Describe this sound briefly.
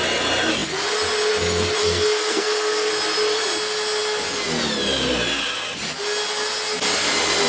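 Corded electric drill running and boring through a square steel tube, the bit cutting into the metal with a steady hum and high sliding whines. The run breaks off and starts again several times.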